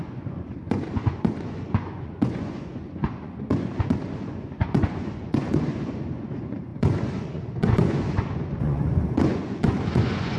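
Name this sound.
fireworks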